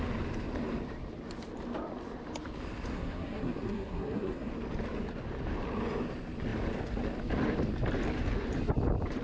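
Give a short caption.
Giant Trance X mountain bike riding a dirt trail: knobby tyres rolling on hardpack with a steady low hum, and the bike clattering over bumps, under constant wind noise on the camera microphone.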